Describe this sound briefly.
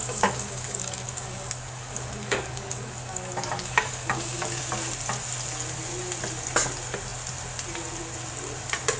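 Minced garlic sizzling in hot oil in a nonstick frying pan, a steady hiss with occasional sharp clicks, while a wooden spatula stirs it. A steady low hum runs underneath.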